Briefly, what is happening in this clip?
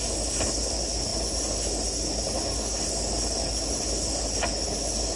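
Butane micro torch flame hissing steadily as it heats a fine silver wire ring toward fusing, with a few sharp ticks scattered through it.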